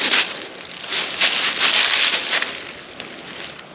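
Footsteps crunching and rustling through dry leaf litter, a few irregular steps that fade toward the end.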